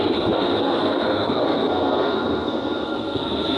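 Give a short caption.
Steady rush of wind and road noise with the engine running, recorded from on board a moving motorcycle.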